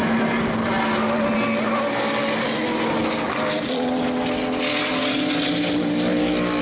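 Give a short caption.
Several sports and GT race car engines running hard at racing speed, their overlapping notes rising and falling in pitch as the cars accelerate, shift, and pass.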